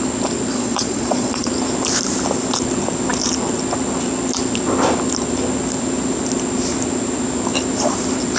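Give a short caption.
Close-up chewing and small mouth and fork clicks while eating pancake.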